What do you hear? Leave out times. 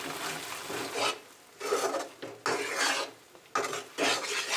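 Steel spatula scraping and stirring thick beetroot halwa round a metal kadai in irregular strokes, with a light sizzle from the mixture cooking in ghee.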